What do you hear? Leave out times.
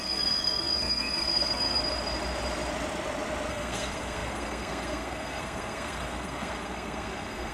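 The SL Hitoyoshi steam-hauled train running on the rails.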